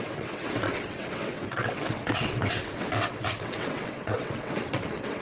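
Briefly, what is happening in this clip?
Light irregular taps and scrapes of tailoring tools on a paper or fabric pattern.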